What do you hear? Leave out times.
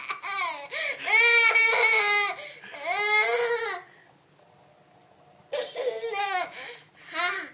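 A toddler giggling in repeated high-pitched bursts.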